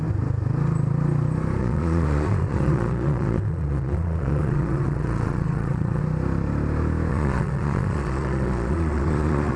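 Rusi Mojo 200 motorcycle engine running steadily as the bike is ridden at low speed, heard from the rider's position.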